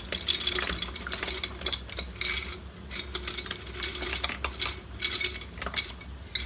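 Dry calamari pasta being stirred in a pot of salted water: a utensil scraping and clinking against the pot, with many short irregular clicks.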